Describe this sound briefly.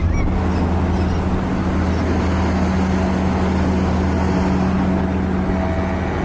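Boat engine running steadily, a low droning hum.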